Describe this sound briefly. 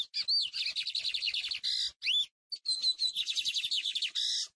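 Lined seedeater (Sporophila lineola) singing: four high-pitched bursts of fast, rapidly repeated notes, with a few sliding whistles woven in. The first burst is short.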